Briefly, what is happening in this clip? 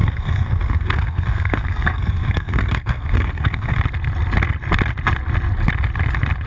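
Bicycle riding noise picked up by a GoPro mounted low on the bike's frame.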